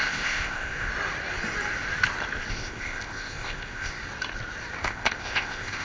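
Outdoor ice hockey game: skate blades scraping and gliding on the ice, with a few sharp clacks of sticks and puck and a steady murmur from the crowd along the boards.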